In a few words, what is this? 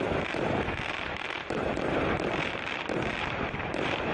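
fireworks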